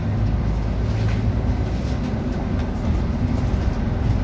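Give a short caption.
Interior of a city bus pulling away.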